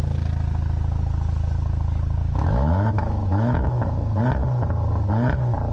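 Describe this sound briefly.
2018 VW Golf R's turbocharged 2.0-litre four-cylinder idling through an Armytrix valved cat-back exhaust, heard at the tailpipes. It is blipped in three bursts of several quick revs each, rising and falling, and settles back to idle between them.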